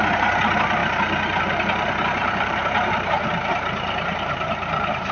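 Powertrac Euro 50 tractor's diesel engine running steadily under load while driving a rotavator.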